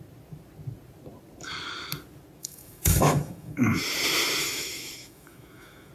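A person breathing hard through the nose, a sniff and then a long wheezy exhale, over small clicks of a pick and a piston-pin circlip being worked into a chainsaw piston. A single sharp click just under three seconds in is the loudest sound.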